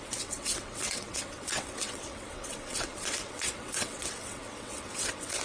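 A deck of tarot cards being shuffled by hand, the cards slipping against each other in irregular crisp clicks.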